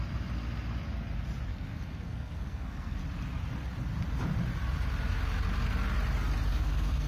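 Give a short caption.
Pickup truck towing a large enclosed horse trailer drives past, its engine running with tyre noise.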